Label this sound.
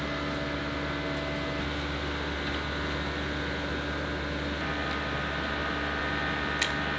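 fan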